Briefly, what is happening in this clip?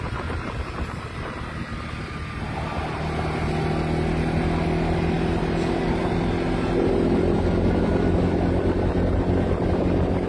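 ATV engine running under way.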